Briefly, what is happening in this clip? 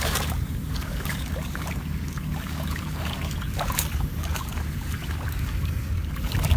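Muddy water sloshing and splashing as a person wades barefoot and gropes with his hands through a shallow puddle.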